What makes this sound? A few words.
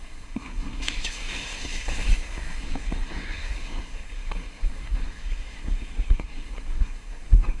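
surf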